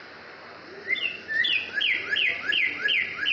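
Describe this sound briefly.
Northern cardinal singing.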